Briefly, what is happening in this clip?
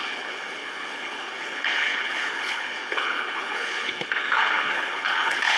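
Ice hockey play in an echoing indoor rink: skate blades scraping the ice.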